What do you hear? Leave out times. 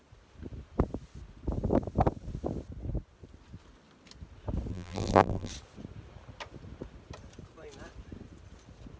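Strong gusty wind buffeting the microphone.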